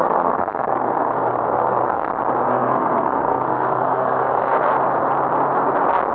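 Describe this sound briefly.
Rally car engine running hard, heard from inside the cabin over loud road and tyre noise.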